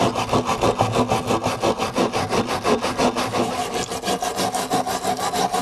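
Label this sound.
scrubbing brush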